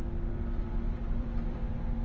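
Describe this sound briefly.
Inside a JR 117-series electric train running at speed: a steady rumble of wheels on rails with the hum of the traction motors.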